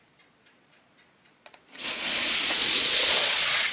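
Die-cast Hot Wheels cars racing down a plastic track: a couple of small clicks, then about two seconds of loud rolling rush as the cars run down the lanes, cutting off near the end as they reach the finish.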